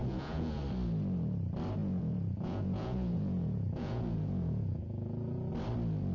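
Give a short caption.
KTM Duke 390's single-cylinder engine running loud through an aftermarket VMAX full exhaust system.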